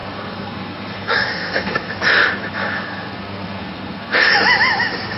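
A few short breathy bursts, like exhalations or gasps; the last, about four seconds in, has a wavering pitch like a soft voiced "ooh".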